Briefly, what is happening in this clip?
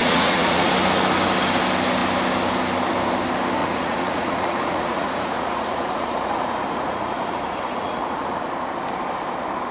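Class 150 Sprinter diesel multiple unit pulling away, its diesel engines running and fading steadily as it moves off down the line.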